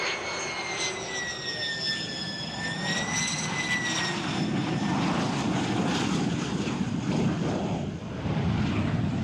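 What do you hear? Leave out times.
Lockheed U-2S Dragon Lady's single F118 turbofan on a low fly-by pass.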